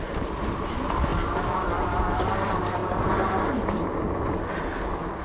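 Fat-tire electric bike riding over a muddy trail: a steady whine from its 750 W electric motor over a rough rumble from the 4-inch tyres on the ground.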